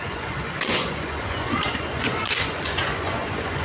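Packing tape on a cardboard box cut open with scissors, a short ripping burst about a second in, followed by scattered clicks and rustles of cardboard as the flaps are pulled open.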